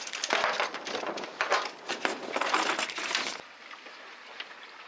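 Landing net holding a freshly caught yellowtail (warasa) hauled aboard a boat: the net and the thrashing fish rustle, scrape and knock against the rail and deck in a rapid jumble of noises. It cuts off abruptly about three seconds in, leaving only faint wind and water.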